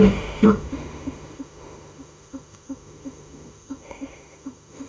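A front-load washer very quiet near the end of its cycle: only faint, soft low knocks at an uneven pace of roughly two or three a second.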